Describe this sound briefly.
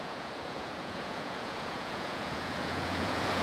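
Wind buffeting a hood-mounted microphone over the low rumble of a Jeep Gladiator Rubicon driving a dirt trail.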